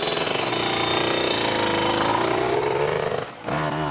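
Yamaha YZ125 two-stroke motocross engine running and being revved: its pitch climbs about a second in, eases back down, and drops out briefly near the end before picking up again.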